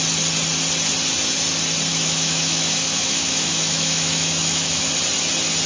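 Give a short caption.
A 5-axis trunnion machining centre running, a steady hum with a loud, even hiss, while its tilting table swings the fixtured part through different angles.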